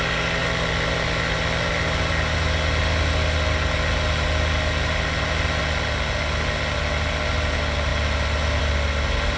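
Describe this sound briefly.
Engine of an open ultralight aircraft running steadily in flight, mixed with the rush of air.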